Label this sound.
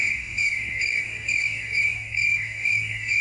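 cricket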